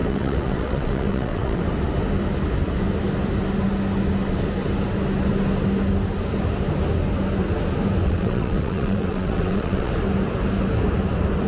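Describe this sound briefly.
E5-series Shinkansen train moving past along the platform: a steady running hum with a constant low tone under an even rushing noise.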